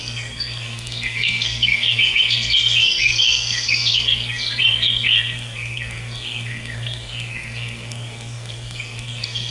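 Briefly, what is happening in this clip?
Songbirds singing.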